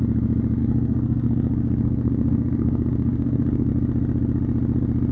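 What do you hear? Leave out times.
Triumph Scrambler motorcycle engine and exhaust riding at low speed, recorded raw from the rider's position.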